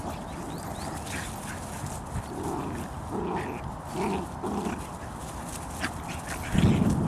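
Bedlington Terrier mother and puppies play-fighting, with short low dog vocal sounds: a run of four or five about halfway through and a louder one near the end.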